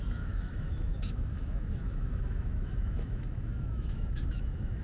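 Birds chirping and calling, with short, scattered calls over a steady low rumble.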